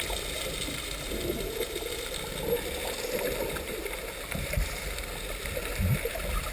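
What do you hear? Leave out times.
Muffled water noise heard by a camera held just under the surface.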